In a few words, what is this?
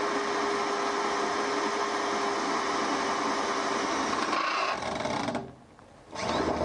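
drill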